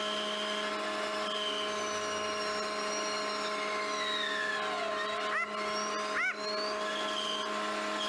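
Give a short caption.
Belt-driven bandsaw running with a steady motor hum and whine while its blade cuts into a round log.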